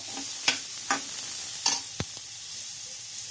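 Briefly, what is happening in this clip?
Chopped onion and garlic sizzling steadily in oil in a metal kadhai over a low gas flame.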